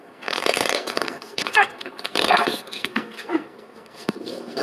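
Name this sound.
handling noise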